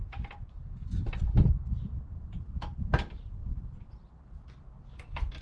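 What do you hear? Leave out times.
Irregular clicks, clunks and knocks of tools and metal fixings as the rear mudguard of a Triumph Bobber is unbolted and worked free of the frame, over a low steady rumble.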